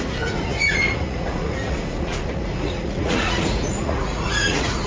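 Passenger train coaches rolling past on the next track: a steady rumble with wheels clunking over rail joints several times and a few brief high squeals.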